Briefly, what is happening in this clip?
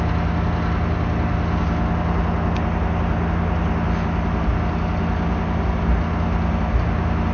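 A steady mechanical hum as the 1957 Ford Fairlane 500 Skyliner runs and its retractable hardtop mechanism folds the roof back into the trunk.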